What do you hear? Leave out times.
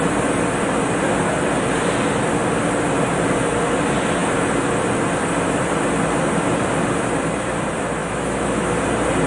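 Steady, loud drone of drilling rig machinery, a constant mechanical noise with several steady hum tones and no breaks.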